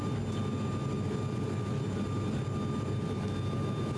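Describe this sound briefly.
Cabin noise of an ATR42-600's twin turboprop engines during the climb after takeoff: a steady low drone with a constant high whine over it.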